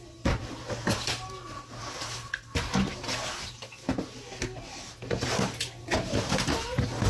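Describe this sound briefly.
A push broom working across a tiled floor: the bristles scrape and the broom head knocks against the tiles in irregular strokes.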